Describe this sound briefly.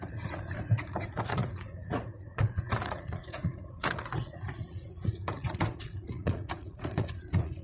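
Irregular crinkling, clicking and scraping as a hand works at plastic-wrapped ice and foil in a refrigerator freezer compartment jammed with built-up ice.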